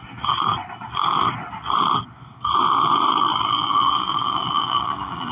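A man snoring: three short snores about a second apart, then one long, drawn-out snore from about two and a half seconds in.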